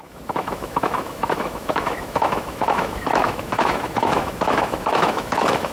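Steady rhythmic footfalls, about two a second, growing louder as they approach.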